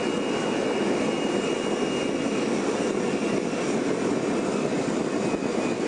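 Homebuilt kerosene-fuelled backyard jet engine running self-sustained at full throttle, a loud steady rushing noise. A thin high whine rides on top and weakens about two and a half to three and a half seconds in.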